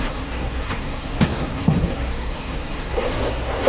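A few faint clicks and taps of small plastic model parts being handled on a workbench: two sharp clicks about a second and a half and two seconds in, then a short rustle near the end.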